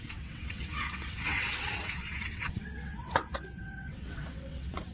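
Wet mushrooms handled in a steel bowl of water: light clicks and knocks on the metal, with a rush of water about one and a half seconds in. A chicken clucks briefly in the background a little past halfway.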